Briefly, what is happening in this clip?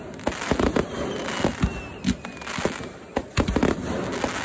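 Fireworks finale barrage: rapid, dense bangs and crackling of shells bursting close overhead, with a short high falling whistle heard several times among them.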